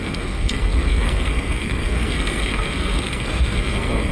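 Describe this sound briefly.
Steady wash of water along the hulls of a Hobie Wave catamaran under sail, with scattered low thumps and a couple of sharp clicks.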